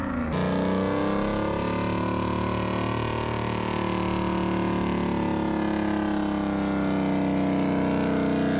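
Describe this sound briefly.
Heavy diesel truck engine revving up hard under load and holding high revs, with a couple of brief dips.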